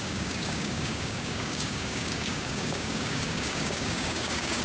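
Steady rain falling on shallow puddled water and wet ground: an even hiss with scattered individual drop ticks, over a low steady rumble.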